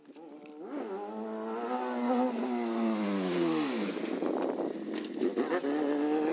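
Suzuki GSX-R sportbike's inline-four engine revving hard as the bike accelerates: its pitch climbs for about two seconds, drops away sharply about three and a half seconds in, then climbs again.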